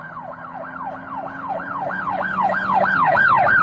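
Emergency vehicle siren in a fast yelp, its pitch sweeping up and down about three times a second and growing steadily louder as it approaches.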